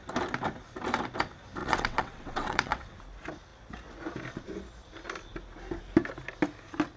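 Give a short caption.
Ratchet spanner undoing the 10 mm bolts on a plastic air filter housing: irregular clicking and knocking of the tool, the bolts and the plastic.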